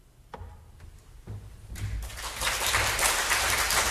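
Audience applause in a concert hall, breaking out about two seconds in after a quiet pause with a faint knock or two, then staying loud and steady.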